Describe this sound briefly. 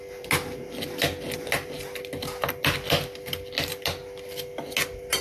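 Metal spoon clicking against a small steel bowl while stirring coriander powder into curd: about a dozen irregular sharp clicks over a faint steady hum.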